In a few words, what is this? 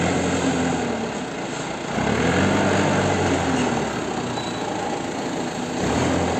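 forklift engine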